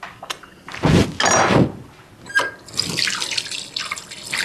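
Water running steadily from a kitchen tap into a sink, starting about three seconds in, after two loud, brief noisy sounds around a second in.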